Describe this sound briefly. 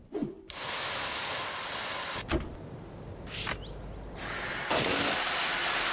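Dyson V7 Motorhead cordless stick vacuum running in several short stretches with a high, steady motor whine.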